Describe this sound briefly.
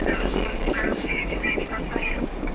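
Steady rumbling road noise of a moving car, with frequent small knocks and rattles.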